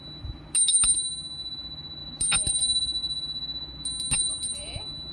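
Small hand bell of the kind used in Hindu worship, rung during a food offering to a deity. There are three bursts of quick strikes, with a high, steady ring lingering between them.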